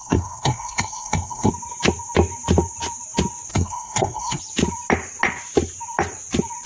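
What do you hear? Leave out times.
Stone pestle pounding Ceylon olives in a stone mortar.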